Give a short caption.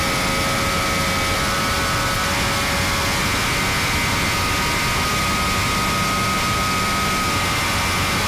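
Catamaran powerboat's engines running hard at speed over a steady rush of wind and water, while the boat accelerates past 100 mph.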